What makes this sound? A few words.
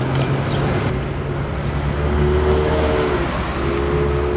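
street traffic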